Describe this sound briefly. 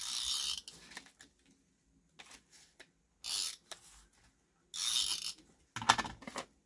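A glue tape runner being drawn across paper in four short scraping strokes, with paper being handled and pressed down in between.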